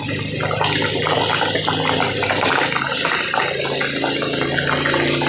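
Thick coconut-milk fish curry simmering in a pot on a gas stove, bubbling with soft, irregular small pops over a steady low hum.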